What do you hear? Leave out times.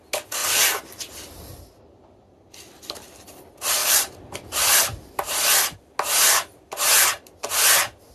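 A small round wooden disc rubbed back and forth on sandpaper laid flat on a board.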